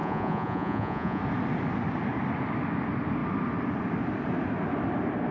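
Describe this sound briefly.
Boeing 737 MAX 8's CFM LEAP-1B turbofan engines running as the jet rolls along the runway.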